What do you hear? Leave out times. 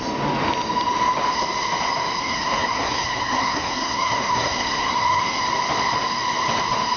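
E231 series electric train accelerating away from a platform.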